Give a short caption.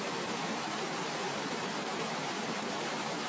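A waterfall's steady, even rush of falling water.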